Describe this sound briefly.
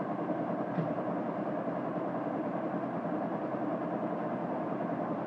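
Mechanical vacuum pumps of an aluminium vacuum metallizing plant, a piston backing pump and Roots blower, running steadily while the chamber is held under high vacuum for filament evaporation.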